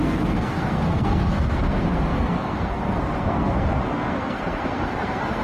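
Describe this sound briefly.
Road traffic on a multi-lane city street.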